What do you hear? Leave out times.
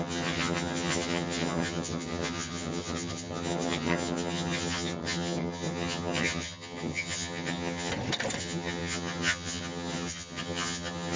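Sailboat's sail flapping in the wind, with wind buffeting the microphone: a loud, continuous rush full of rapid cracks and rattles.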